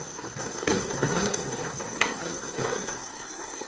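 Pot of pequi in thick broth at a rolling boil, bubbling with irregular soft pops and a few sharper clicks.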